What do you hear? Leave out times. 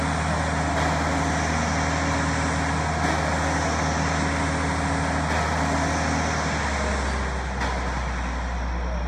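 Rear-discharge concrete mixer truck's diesel engine running fast and steady while it turns the drum, mixing the integral colour into the load.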